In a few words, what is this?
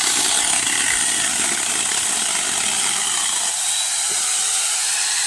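chainsaw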